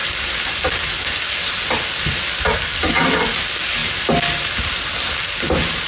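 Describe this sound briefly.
Chopped onions and ground spices sizzling in a non-stick pan, stirred with a wooden spatula that scrapes and taps against the pan.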